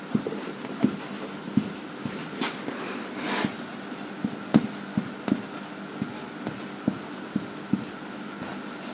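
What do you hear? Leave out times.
Marker pen writing on a whiteboard: faint, irregular taps and short scratchy strokes as letters are written.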